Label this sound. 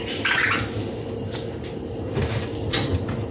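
bird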